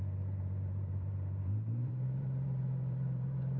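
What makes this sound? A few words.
combine harvester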